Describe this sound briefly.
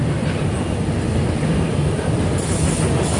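A long freight train of container and tank-container wagons rolling steadily past, with a continuous rumble of wheels on rail. High-pitched wheel squeal comes and goes several times.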